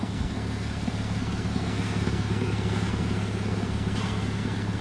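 A car engine idling steadily: a constant low hum with a fast, even pulse.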